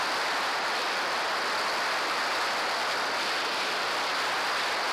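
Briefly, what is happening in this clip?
Loud, steady rush of airflow over the onboard camera of a radio-controlled model plane in fast flight: wind noise with no motor tone.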